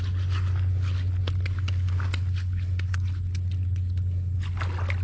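Plastic bait bag crinkling and crackling in irregular clicks as hands work inside it, with a louder rustle near the end, over a steady low hum.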